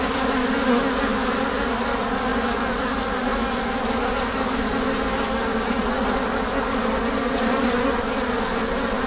Whitestone, Exeter - Merrymeet Bees
My mum (103 yrs on May 19th) has always loved bees. Dad, when he was alive used to have 3 or 4 hives. Just recently a friend has introduced a hive in Mum's front garden, close to an apple tree and virginia creeper. She loves it. The honey is gorgeous. Recorded using a home made SASS rig based on 2 Primo EM 172 capsules to Olympus LS14 placed about 10 cms away, off set to rhs at the level of the landing stage . An overcast but mild day with a light breeze. What a frenetic and wonderful sound.